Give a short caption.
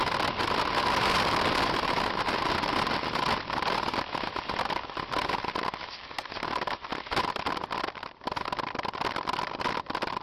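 Mountain bike riding fast downhill: wind rushing over the camera's microphone and tyres rolling over a rough dirt and rock trail, with frequent knocks and rattles from the bumps.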